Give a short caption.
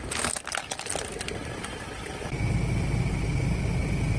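Plastic toy vehicles cracking and snapping as a car tyre rolls over them on asphalt, in several bouts of crackling with pauses between.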